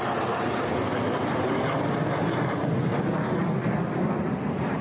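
Sukhoi Su-57 fighter jets flying past overhead, a loud steady jet-engine roar that turns deeper towards the end.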